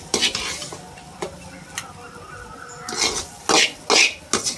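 Metal spoon scraping and clinking against a steel kadai while scooping out a cooked spice stuffing mixture, in several short scrapes, the two loudest close together near the end.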